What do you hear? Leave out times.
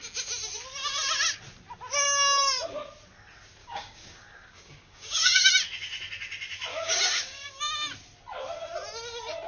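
Young goat kid bleating over and over, about six wavering cries.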